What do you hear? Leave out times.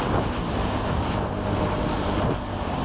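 Quad ATV engine running at road speed. Its pitch climbs and drops several times as it revs through the gears, over steady wind rush on the microphone.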